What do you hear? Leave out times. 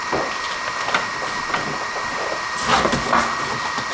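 A few light clicks and knocks of small objects being handled and set down on a wooden counter, among them a plastic bottle cap, over a faint steady room hum.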